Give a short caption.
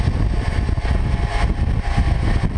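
Kawasaki Ninja 400's parallel-twin engine running at steady cruising speed, mixed with a heavy low rush of wind and road noise from riding.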